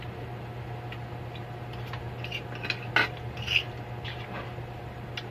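Metal cutlery clinking and scraping on ceramic plates as people eat, with a few sharper clinks about three seconds in, over a steady low hum.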